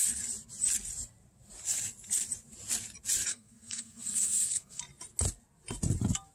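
Dry pine needle mulch rustling and crackling as it is pulled back over the soil with hand garden tools, in short repeated scrapes about twice a second, with a couple of duller knocks a little past halfway.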